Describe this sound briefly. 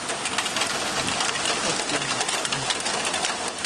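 Hail and heavy rain pelting the window glass and sill.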